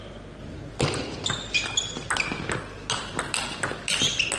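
Table tennis rally: the plastic ball strikes paddles and table in quick, irregular succession. About a dozen sharp clicks with short ringing tails start about a second in.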